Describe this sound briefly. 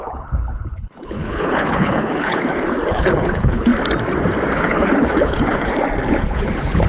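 Sea water rushing and splashing around a sea kayak's hull and paddle blades as it is paddled through ocean swell.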